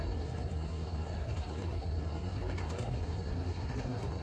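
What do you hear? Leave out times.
BNSF diesel-electric locomotive idling steadily: a low, even engine rumble with a faint steady high whine.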